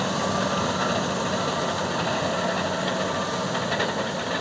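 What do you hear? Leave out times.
Heavy Caterpillar diesel earthmovers working under load: D10N crawler dozers push-loading a 651E wheel tractor-scraper. The engine note rises and falls several times as the machines take up and ease off the load.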